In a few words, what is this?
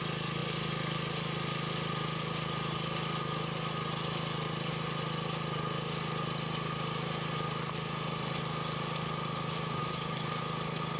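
rice transplanter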